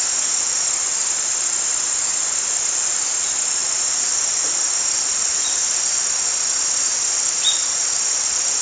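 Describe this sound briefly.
A steady, high-pitched insect chorus.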